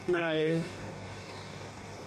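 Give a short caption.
A parked bus's engine idling: a steady low hum under the quiet street background.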